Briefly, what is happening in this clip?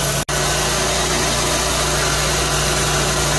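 Bench belt sander running with its abrasive belt grinding the edge of a wooden knife-handle blank: a loud, steady motor whine under a sanding hiss.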